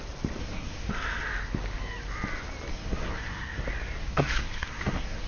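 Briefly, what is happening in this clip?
Crows cawing in repeated bursts, over steady footsteps on grass and a low rumble on the microphone.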